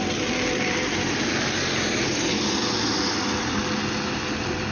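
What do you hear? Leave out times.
Articulated city bus driving past: its engine drones, and tyre hiss on the wet road swells as the bus draws near.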